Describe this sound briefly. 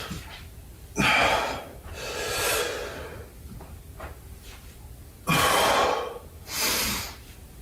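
A man breathing hard from exertion during an ab exercise: about four loud, noisy exhales.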